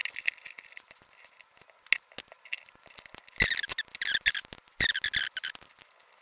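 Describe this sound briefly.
Plastic power-bank case being pried open with a metal pry tool.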